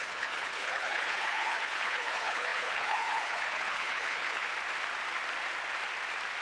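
Theatre audience applauding after a punchline, the clapping swelling a second or two in and holding, with a few voices rising over it.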